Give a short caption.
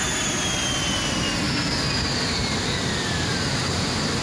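2018 Nissan GT-R's twin-turbo 3.8-litre V6 making a full-throttle pull on a chassis dyno.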